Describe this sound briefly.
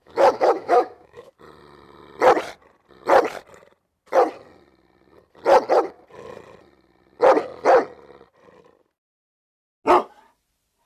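A dog barking repeatedly.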